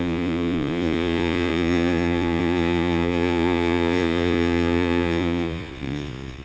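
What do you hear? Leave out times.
Small ATV engine running under way, its pitch rising and falling as the throttle is worked, over the clatter of tyres on gravel.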